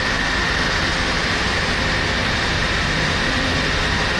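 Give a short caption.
Steady droning noise with a constant high-pitched whine and a fainter lower tone.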